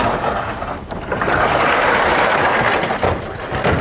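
Scratchy strokes of drawing on a lecture board: one stroke fades out about a second in and a longer one follows, then two light taps near the end.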